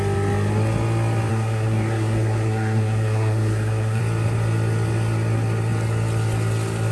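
The motor of a small passenger boat (felouka) running steadily, a low hum that rises slightly in pitch about half a second in.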